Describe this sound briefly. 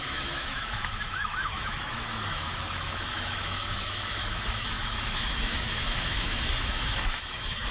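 Motorcycle engine running at road speed, its revs stepping up and down with gear changes and throttle, under a steady rush of wind on the microphone.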